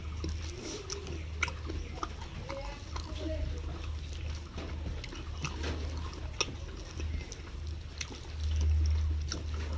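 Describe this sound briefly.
Close-up eating sounds of rice and pork curry eaten by hand: moist chewing with many small mouth clicks and smacks, and fingers squishing rice against a steel plate. A steady low hum runs underneath.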